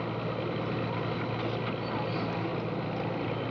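Heavy excavator's diesel engine running steadily as its grapple works a pile of scrap steel, with a few faint knocks.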